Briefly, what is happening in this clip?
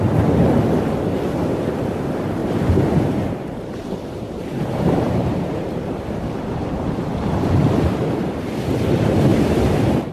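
Ocean surf: waves washing in and out with wind.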